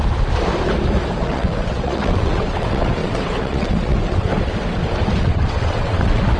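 Wind buffeting the microphone in a steady, gusting rumble, over the wash of choppy sea waves against shoreline rocks.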